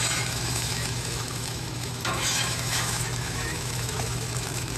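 Leftover grease sizzling on a hot flat-top griddle, a steady hiss, with a short louder noise about two seconds in.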